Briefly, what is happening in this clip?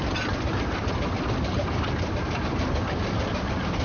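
The 1924 two-foot-gauge steam locomotive Wee Georgie Wood running steadily, heard close up from its footplate: a continuous clatter of wheels on the rails with many small clicks and knocks.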